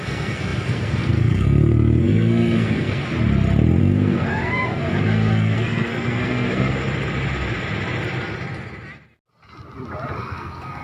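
Cars driving past close by over a level crossing, their engine notes rising and falling in pitch as each one goes by. The sound cuts out briefly near the end.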